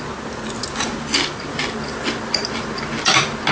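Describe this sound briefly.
A person chewing soy-simmered tsukudani grasshoppers.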